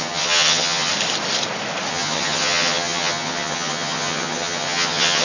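Aluminium foil crinkling and rustling in irregular flurries as it is slit with a knife and pulled open, over a steady background hiss.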